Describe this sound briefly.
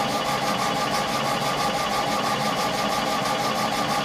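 Epilog Fusion CO2 laser engraver running an engraving job, its laser head carriage moving over the work with a steady mechanical whine made of two held tones.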